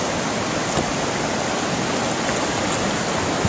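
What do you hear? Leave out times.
River rapids: fast water rushing steadily over and between boulders in a narrow rock channel.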